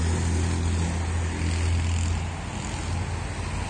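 Road traffic on a busy multi-lane road, with a pickup-truck songthaew passing close by: a steady low rumble of engines and tyres that eases a little about two and a half seconds in.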